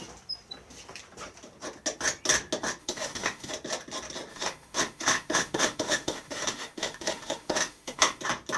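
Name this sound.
wood abrading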